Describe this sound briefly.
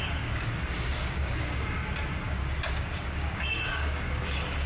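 Scattered small clicks and taps of a plastic wire connector and wiring being handled and plugged back into a copier's side panel, over a steady low hum.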